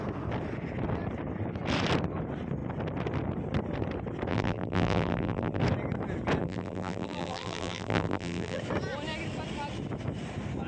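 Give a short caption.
Steady wind buffeting the phone microphone with the rumble of a moving truck and its tyres on the road, heard from the open cargo bed. Voices talk over it, more clearly later on.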